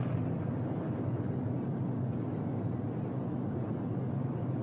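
Steady drone of a B-17 Flying Fortress's four Wright Cyclone radial engines at full takeoff power during the climb-out: an even low hum under a rushing noise.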